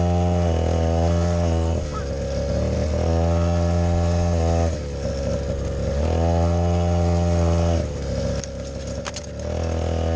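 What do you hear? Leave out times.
Small 50cc kids' quad bike engine running at steady high revs.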